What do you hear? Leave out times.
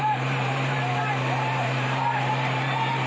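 A fire truck's engine running at a steady speed with a loud, unchanging low drone. Over it, a crowd of people shout and call to one another.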